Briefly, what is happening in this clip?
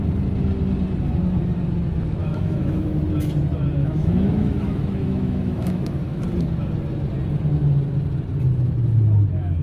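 Leyland National Mark 1 bus's turbocharged Leyland 510 six-cylinder diesel, heard from inside the saloon while the bus is driving.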